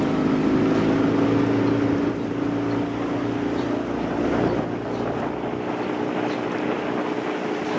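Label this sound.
outboard motor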